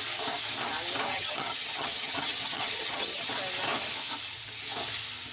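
Mashed potato and tomato-masala sizzling in hot oil in a kadhai as a spoon stirs it, with a steady hiss and frequent irregular scrapes and knocks of the spoon against the pan.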